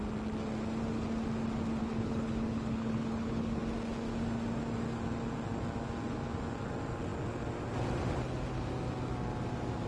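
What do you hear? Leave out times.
Model aircraft's motor and propeller picked up by a camera mounted on board: a steady hum whose pitch shifts slightly now and then as the throttle changes, under constant wind rush.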